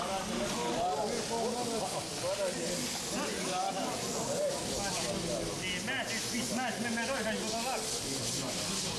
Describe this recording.
jet of water recorded from ground level, voices of inhabitants and workers